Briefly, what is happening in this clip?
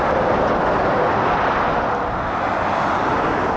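Road traffic of heavy lorries and cars driving past.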